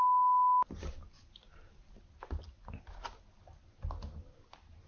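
A steady high test-tone beep that cuts off abruptly under a second in, followed by close-up eating sounds: scattered soft crunches, clicks and chewing around a shrimp sub sandwich.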